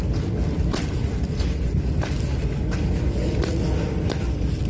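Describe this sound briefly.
Footsteps of shoes on a muddy dirt path.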